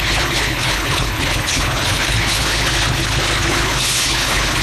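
Heavy vehicle engine running steadily at a low drone, with a few short hisses, the strongest about four seconds in.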